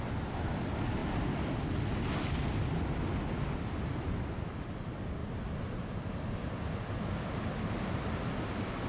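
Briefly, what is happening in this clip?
Rough, fast-running seawater surging and washing against the rocks, a strong flood-swollen current, with wind buffeting the microphone.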